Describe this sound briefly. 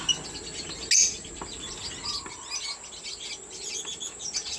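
Yellow lovebirds giving a few short, sharp, piercing chirps.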